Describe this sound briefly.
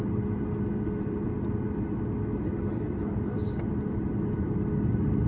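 Cabin noise of a Boeing 737 MAX 9 taxiing, heard from a window seat over the wing: its CFM LEAP-1B engines running at taxi power over a low rumble.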